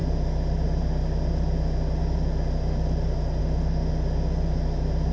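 Car engine idling steadily, heard from inside the stationary car's cabin as an even low hum.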